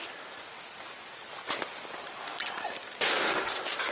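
A quiet stretch with two sharp clicks, then, near the end, a rustling, scuffing burst of steps through deep snow.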